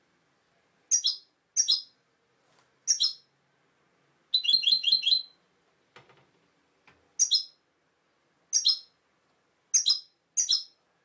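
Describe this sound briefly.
European goldfinch singing.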